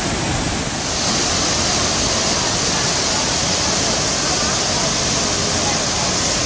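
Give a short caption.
Waterfall pouring onto rock close to the microphone.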